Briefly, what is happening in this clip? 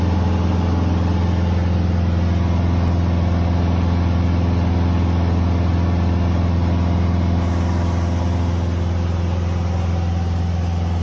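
Cessna 150's four-cylinder Continental O-200 engine and propeller in a steady climb-power drone, heard inside the cabin.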